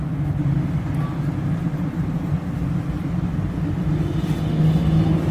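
A steady low mechanical hum, constant throughout, with no speech over it.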